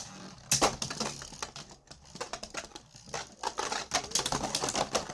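Beyblade Burst spinning tops, Rock Dragon D5 and Ogre O5, whirring and clashing in a plastic Beyblade Burst stadium: a fast, loud clatter of clicks and knocks as the tops collide with each other and rattle against the stadium walls.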